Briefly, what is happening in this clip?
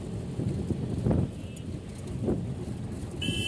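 Engine and road noise of a moving vehicle in city traffic.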